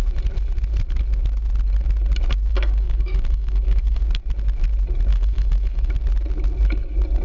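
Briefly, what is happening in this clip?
Cyclocross bike riding a dirt trail, heard from a handlebar-mounted action camera: a loud, constant low rumble of wind and tyre noise on the microphone, with the bike rattling and a few sharp knocks.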